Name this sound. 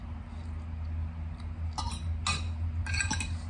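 cutlery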